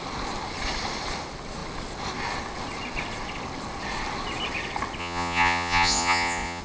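Off-road bicycle ride: faint, steady rolling noise, with three sharp clicks or knocks from the bike between about five and a half and six seconds in.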